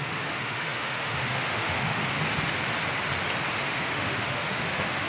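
Steady rain falling, an even hiss of rain on surfaces without a break.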